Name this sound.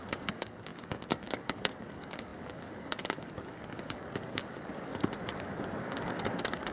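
campfire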